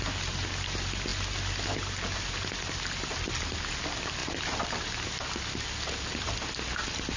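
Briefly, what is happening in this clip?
Steady rain falling, with many individual drops striking close by as scattered sharp ticks over an even hiss.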